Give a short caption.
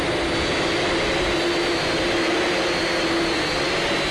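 Syma X5SC toy quadcopter's four small motors and propellers whining loudly, heard from its own onboard camera. The pitch wavers up and down as the throttle shifts.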